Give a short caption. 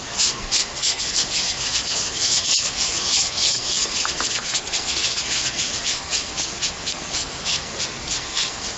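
Paintbrush scrubbing a wet watercolour wash across a journal page.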